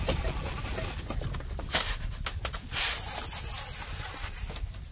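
Steady low wind rumble on an open boat, with a few sharp knocks and clicks about two seconds in as a fishing rod is pulled out of its rail rod holder.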